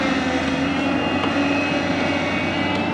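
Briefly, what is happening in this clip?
JCB crawler excavator's diesel engine running under load, with a whine that rises and falls as the boom and bucket move. A few sharp knocks come through as the bucket works the hillside.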